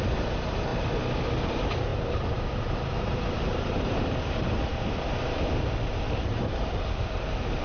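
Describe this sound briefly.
Yamaha FZS25 motorcycle's single-cylinder engine running under way, a steady low drone.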